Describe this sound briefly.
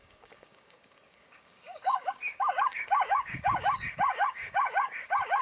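Plains zebra calling.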